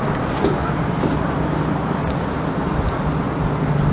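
Steady outdoor background: a constant low hum with faint, scattered high ticks over it.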